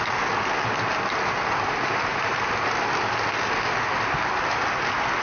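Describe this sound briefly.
HO scale model diesel locomotive running slowly along the track: a steady whirring rush of its motor and wheels on the rails, with a couple of faint clicks.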